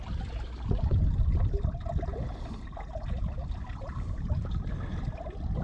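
Running water trickling and pouring steadily, with irregular low rumbling that is strongest about a half to one and a half seconds in and again near the end.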